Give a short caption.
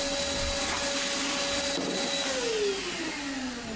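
Shop vacuum running steadily with a constant whine as its hose sucks up sawdust.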